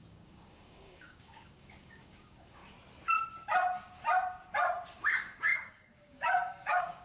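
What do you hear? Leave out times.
Dog barking.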